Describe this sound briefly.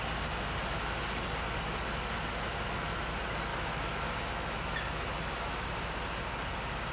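Engine noise of self-propelled railway track maintenance machines running along the rails, steady and slowly fading as they move away.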